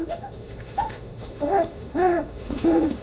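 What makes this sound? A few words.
puppy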